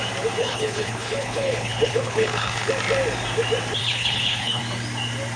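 Southern yellow-billed hornbill calling: a series of short low notes in quick twos and threes, lasting about four seconds. Faint higher chirps of small birds sound behind.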